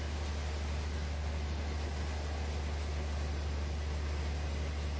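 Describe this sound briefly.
Vertical band sawmill running with a steady heavy motor hum while its blade cuts lengthwise through a gayam log.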